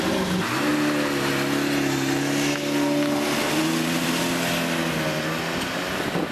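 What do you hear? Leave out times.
Lamborghini V12 engine running and being revved.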